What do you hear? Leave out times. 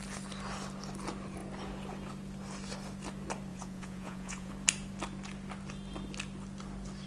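Close-miked eating.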